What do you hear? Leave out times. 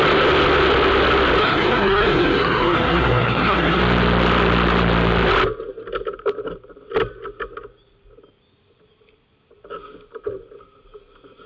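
125 cc two-stroke kart engine running loud and close. Its pitch falls as the kart slows.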